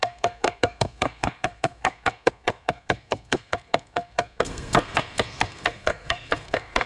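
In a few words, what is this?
cleaver chopping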